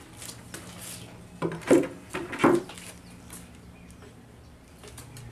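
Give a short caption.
Handling noise.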